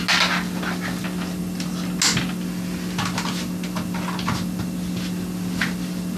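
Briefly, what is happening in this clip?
Scattered small clicks and knocks of someone moving about a small room and handling things, over a steady low hum.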